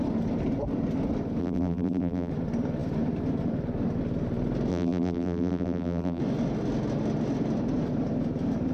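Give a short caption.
Go-kart's Predator single-cylinder four-stroke engine running steadily under load as the kart is driven, its pitch shifting a little now and then. The engine has its governor removed and drives through a new clutch and chain.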